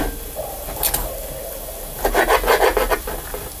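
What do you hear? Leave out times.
Cutlery clinking and scraping on a plate while pancakes and waffles are cut and eaten: scattered sharp knocks and clicks.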